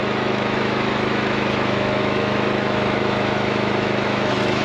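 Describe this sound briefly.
Raven gas engine of a hydraulic log splitter running steadily while the ram splits rounds of dry white oak.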